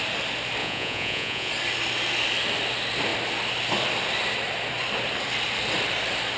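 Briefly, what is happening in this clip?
Several radio-controlled 4WD short course trucks racing on a dirt track: a steady mix of motor whine and tyre noise that swells and fades as the trucks pass.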